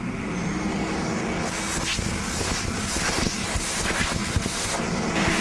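Vacuum cleaner motor spinning up and running steadily, with a rushing hiss of air being drawn through the nozzle for several seconds. It is sucking concrete dust out of a freshly drilled anchor hole.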